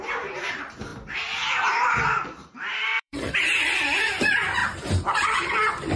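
Cats fighting with yowling, in two bouts split by a brief dropout to silence a little over three seconds in.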